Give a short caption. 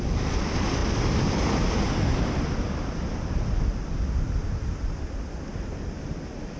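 Ocean surf breaking and washing up the beach, with wind buffeting the microphone.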